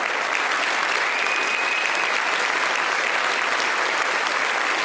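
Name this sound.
applause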